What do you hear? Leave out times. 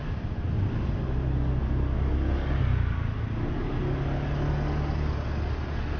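Small flatbed truck's engine running as the truck drives slowly past close by.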